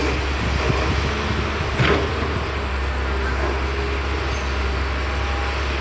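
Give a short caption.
Caterpillar 320CL long-arm excavator's diesel engine running steadily.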